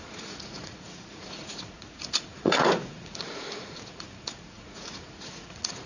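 A knife blade prying open a small plastic magnetic antenna base: faint scrapes and small clicks, with one loud, sharp clack about two and a half seconds in.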